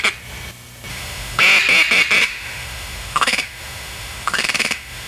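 Ducks quacking in four short runs, the longest about halfway through, with quiet gaps between.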